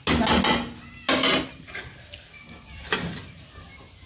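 Steel ladle clanking against a steel kadhai while stirring curry: a quick run of sharp metallic clacks in the first second and a half, then a fainter clink about three seconds in.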